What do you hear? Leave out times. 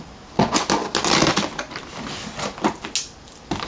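Clear packing tape being torn off a cardboard shipping box in a series of irregular scratchy rips, and the cardboard flaps being pulled open.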